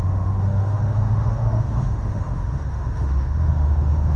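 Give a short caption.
Car engine and road rumble heard from inside a moving car's cabin.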